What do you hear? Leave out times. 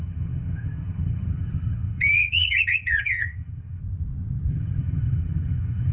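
Orange-headed thrush (anis merah) singing.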